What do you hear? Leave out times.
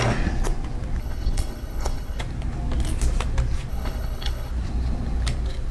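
Scattered light clicks, taps and paper rustles from hands handling cardstock pieces and foam adhesive while assembling a card.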